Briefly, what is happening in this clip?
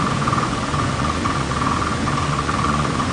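Steady hum of lab equipment running, with a thin, constant high whine over a low drone and no other events.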